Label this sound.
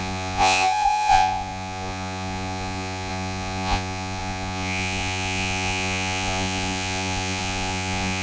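steam locomotive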